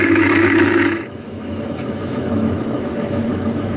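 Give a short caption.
Potter's wheel running with a steady low hum while a clay pot is shaped by hand.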